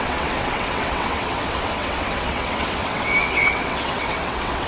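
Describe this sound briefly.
Outdoor ambience.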